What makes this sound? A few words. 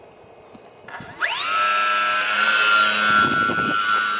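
RC plane motor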